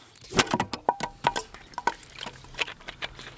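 A plastic soda bottle is picked up and its screw cap twisted open. It makes a quick run of sharp plastic clicks and crackles, with a brief squeak, then a few scattered clicks.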